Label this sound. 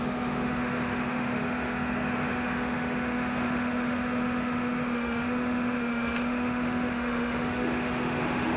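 tractor engine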